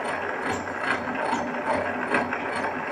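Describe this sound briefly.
Horizontal milling machine running, its multi-point gear cutter cutting a tooth space in a spur gear blank under slow up-milling feed: a steady, rapid rattling clatter.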